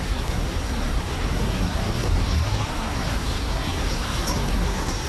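Rural outdoor ambience: a steady low rumble with faint, scattered bird chirps.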